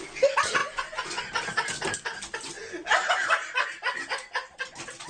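People laughing and chuckling off camera in short, repeated spells, with a little speech mixed in.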